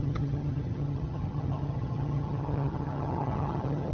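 Car engine running at low speed, a steady low hum heard from inside the cabin, with one faint click near the start.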